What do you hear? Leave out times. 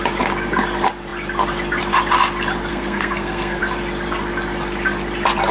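Aquarium water trickling and dripping in irregular small splashes, over a steady low hum.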